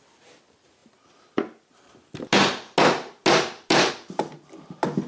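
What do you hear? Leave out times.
Mallet blows knocking the joints of a domino-jointed wooden table frame together: one sharp knock.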